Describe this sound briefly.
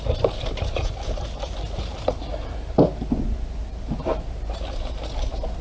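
Scattered clicks and knocks as a truck tire is handled and soapy water is sprayed around its bead to help it seal.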